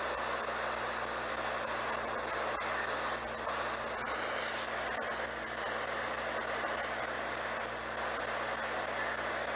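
Ghost box (spirit box) radio sweeping through stations: a steady hiss of static with a few faint ticks, and a brief louder blip of sound about four and a half seconds in.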